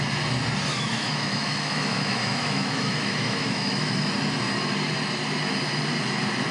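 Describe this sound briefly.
Steady loud mechanical drone with a constant hiss.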